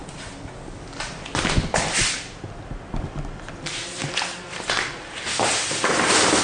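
Fabric of a collapsible laundry sorter bag rustling and flapping in bursts as it is pulled open and stood upright, with a sharp knock about one and a half seconds in and a few footsteps.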